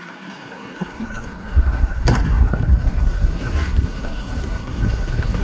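Mountain bike rolling down a dirt singletrack: a low rumble of tyres and air rush builds from about a second in, with a few sharp knocks from the bike over bumps.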